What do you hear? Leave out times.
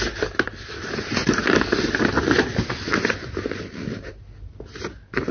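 A sheet of thin craft paper being torn along the edge of a plastic ruler in short rips.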